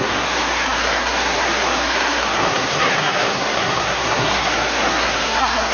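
Heavy rain pouring down, a dense, steady hiss.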